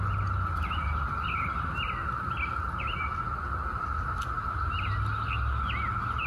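Steady droning chorus of Brood X periodical cicadas. A bird repeats short chirping notes over it from about half a second in, and a low rumble comes and goes.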